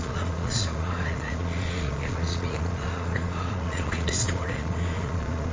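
A man whispering softly into a handheld microphone, faint and breathy, over a steady low hum.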